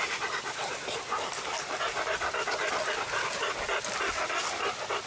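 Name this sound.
dog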